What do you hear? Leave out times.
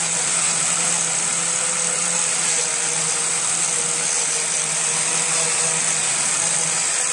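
Corded angle grinder running steadily with a disc pressed against the plastic hood grille, grinding off excess hot glue; the motor's whine wavers slightly as the load changes.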